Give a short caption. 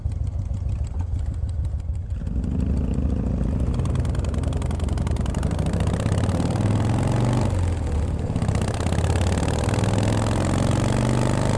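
Vintage Harley-Davidson V-twin motorcycle engine running under way, heard from the rider's seat.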